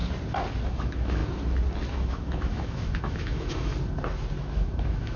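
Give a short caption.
Scattered footsteps and small clicks over a steady low rumble.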